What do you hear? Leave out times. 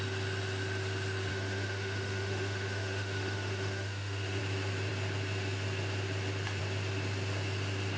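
Boxford lathe running steadily with a strong motor hum while a parting tool cuts off a small pin.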